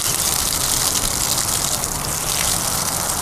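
Pressurised water spraying steadily from the open brass end connector of a Pocket Hose Top Brass expandable garden hose as the hose drains and contracts. The flow is held back by the hose's narrow quarter-inch outlet.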